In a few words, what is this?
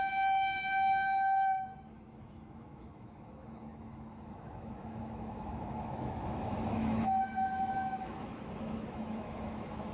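train horn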